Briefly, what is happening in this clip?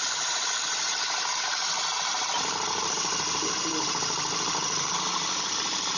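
Electric hand mixer running steadily, its beaters whisking runny cake batter in a glass bowl.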